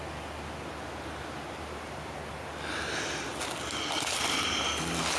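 Footsteps rustling and crunching through dry leaf litter on a forest floor. They start about halfway in after a quiet stretch, with a few sharper crackles near the end.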